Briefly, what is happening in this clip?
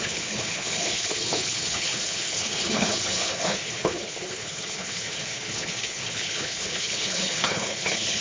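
A hand kneading and squeezing marinated chicken pieces in a glass bowl.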